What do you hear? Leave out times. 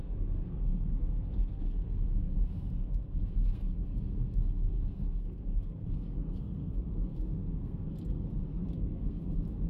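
Steady road and engine rumble heard from inside a moving Chevrolet car's cabin.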